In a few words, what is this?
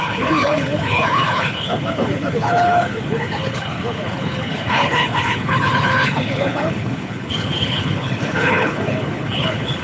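vehicle horn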